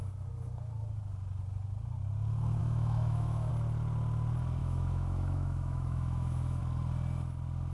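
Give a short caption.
BMW Airhead air-cooled flat-twin motorcycle engine running at low speed in stop-and-go traffic.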